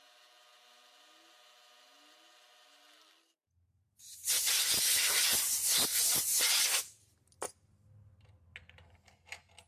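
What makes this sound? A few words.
milling machine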